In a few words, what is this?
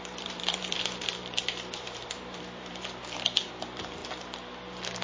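candy wrapper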